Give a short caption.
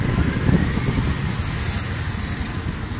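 Auto-rickshaw engine running and its road noise, heard from inside the open cab while riding through street traffic. The sound swells and eases with the driving, with a few brief louder bursts of passing traffic.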